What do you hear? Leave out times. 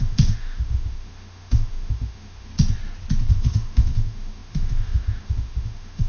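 Typing on a computer keyboard.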